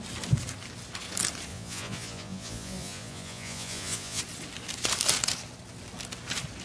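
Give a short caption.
Thin Bible pages rustling as they are leafed through, in short faint bursts.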